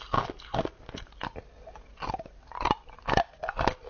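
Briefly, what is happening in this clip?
Hard ice being bitten and chewed in the mouth close to a clip-on microphone.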